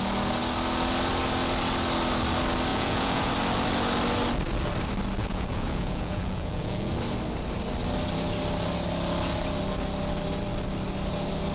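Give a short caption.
Dirt-track race car's engine heard from inside the cockpit, running hard and loud.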